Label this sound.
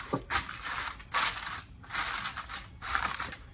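aluminium foil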